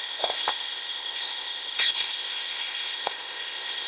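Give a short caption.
Corded electric dog grooming clippers running with a steady motor whine as they shave a Labrador's coat.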